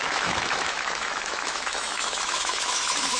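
Audience applauding, a dense patter of clapping that eases off slightly over the few seconds.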